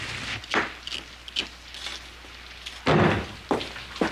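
Steady rain hiss that cuts off about half a second in. Then a few light knocks of a knife chopping on a cutting board, and one louder thud of a door shutting about two and a half seconds in.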